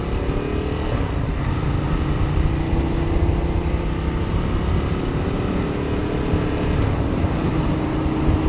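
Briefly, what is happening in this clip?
2016 Ducati Monster 1200 R's 1198 cc L-twin engine, with a Termignoni exhaust, accelerating away. Its pitch climbs through the gears.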